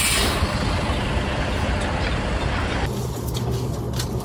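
Steady outdoor traffic noise beside parked coach buses. About three seconds in it cuts to the low, steady hum of a coach bus heard from inside its cabin, with a few faint clicks.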